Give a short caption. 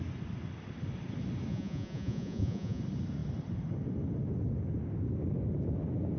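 Wind buffeting the microphone in a steady low rumble, over the hiss of surf breaking and washing up the beach.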